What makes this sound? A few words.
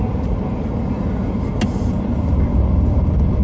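vehicle engine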